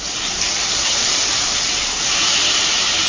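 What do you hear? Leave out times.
Whole spices sizzling in hot butter and oil in a frying pan.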